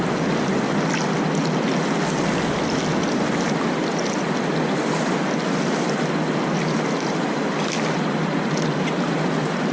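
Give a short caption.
Steady wash of small waves lapping on a sandy shore.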